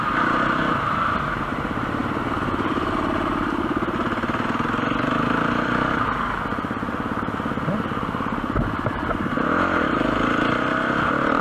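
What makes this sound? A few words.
motorcycle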